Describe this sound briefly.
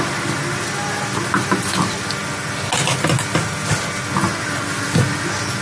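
A spatula clicking and knocking against a frying pan and a multicooker's bowl as fried duck pieces are lifted across, in irregular taps.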